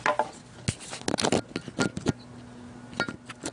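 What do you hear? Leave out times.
Handling noise of a phone camera being picked up and set down on gravel: a string of sharp knocks, scrapes and clinks close to the microphone.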